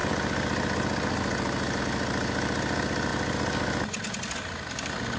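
Briggs & Stratton Vanguard V-twin overhead-valve engine idling with its air cleaner off, chuffing exhaust and oil mist out through the intake side. The blow-by is the sign of a blown head gasket letting exhaust into the crankcase. The sound dips and changes character briefly about three and a half seconds in.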